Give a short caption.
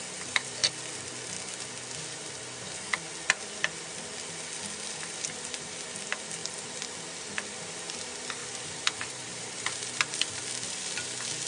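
Beech mushrooms frying in oil in a nonstick pan while being stirred with wooden spatulas. There is a steady sizzle that grows gradually louder, with sharp clicks scattered throughout.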